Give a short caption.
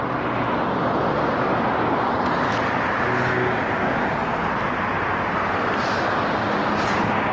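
Steady street-traffic noise heard from an electric bike riding in a city bike lane: an even rush of road noise with cars around.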